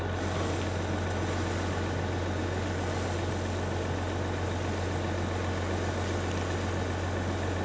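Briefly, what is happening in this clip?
Fire engine's diesel running steadily at pumping speed, a constant low drone, under the hiss of hose streams knocking down a room fire.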